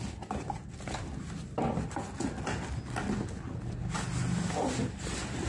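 Cardboard box and thermocol (polystyrene foam) packing rubbing and scraping as a foam-packed kitchen scale is worked out of its box, with scattered knocks and one sharper knock about one and a half seconds in.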